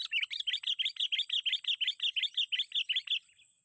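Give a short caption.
Sooty-headed bulbul calling.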